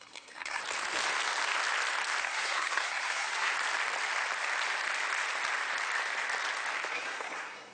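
Audience applauding, building up about half a second in and holding steady, then fading near the end before cutting off abruptly.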